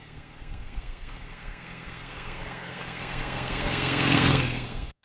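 Motorcycle engine running, growing steadily louder to a peak near the end, then cutting off abruptly.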